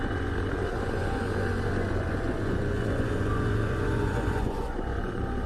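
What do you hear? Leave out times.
Motorcycle engine running at a steady speed while riding, with wind and road noise.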